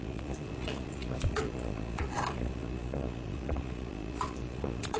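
Spoon knocking against a pot as boiled tomatoes are scooped out of the hot water: scattered sharp clicks, with a short splash of water about two seconds in.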